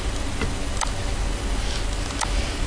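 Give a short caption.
Computer mouse clicking: about seven short, sharp clicks spaced irregularly.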